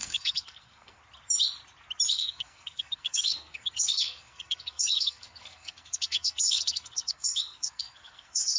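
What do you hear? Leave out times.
European goldfinch singing: a fast, unbroken twittering run of short chirps and trills, phrase after phrase.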